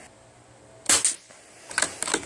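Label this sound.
air rifle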